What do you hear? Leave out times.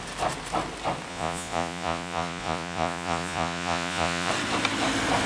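Steam locomotive approaching under power.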